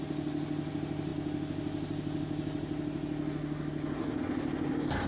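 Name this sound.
vehicle engine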